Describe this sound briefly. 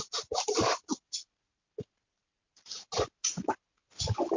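Kitchen knife slicing and scraping through packing tape on a cardboard box: a run of short, scratchy strokes, a pause.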